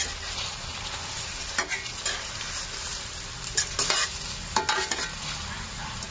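Chicken, macaroni and vegetables sizzling as they are sautéed in a stainless steel pan, stirred with a spoon that scrapes and clicks against the pan every second or two.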